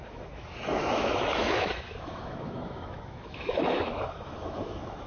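Small waves washing up on a sandy beach, with two swells of wash, one about half a second in and another about three and a half seconds in.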